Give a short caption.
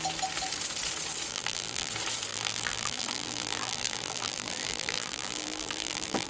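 Fluke (summer flounder) fillet frying in butter in a cast-iron skillet: a steady sizzle with scattered crackles as the skin crisps.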